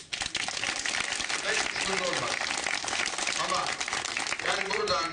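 Audience clapping, a dense patter of hand claps that runs for about five seconds and gives way to speech near the end.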